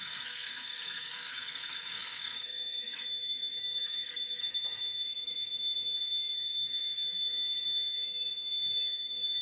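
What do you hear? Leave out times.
Prepared, amplified hurdy-gurdy giving a loud, shrill drone of several steady high tones over a hiss.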